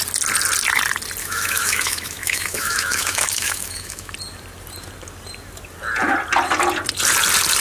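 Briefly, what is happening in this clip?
Water poured from a steel mug over a heap of cut seer fish pieces, splashing and trickling as the fish is washed by hand. It comes in several pours with short quiet gaps between.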